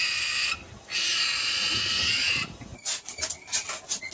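Striped skunk screaming: a long, shrill, high-pitched scream that breaks off briefly just under a second in, then carries on until past two and a half seconds. After that, a different skunk makes a string of short chirps and clicks.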